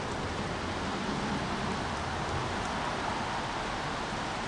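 Steady rain, an even hiss with a low rumble underneath.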